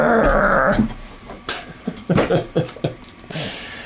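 A long, drawn-out vocal sound, wavering in pitch, that trails off about a second in, followed by a few faint clicks and rustles of handling.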